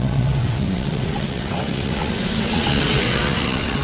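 Street traffic: a motor vehicle's engine running steadily close by, a low hum with no break.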